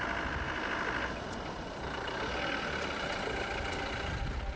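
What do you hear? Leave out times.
Safari vehicle's engine running, a steady low rumble.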